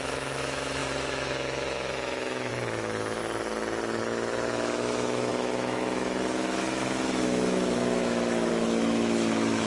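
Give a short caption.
Volvo pulling truck's diesel engine held at high revs.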